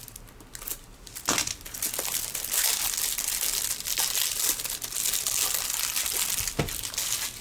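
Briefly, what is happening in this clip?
Foil trading-card pack wrapper crinkling and being torn open, with cards being handled.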